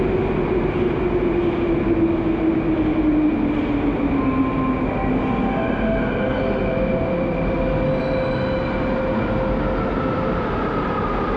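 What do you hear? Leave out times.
Ezh3 metro train approaching through the tunnel into an underground station: a loud, steady rumble with whining tones that glide slowly down in pitch.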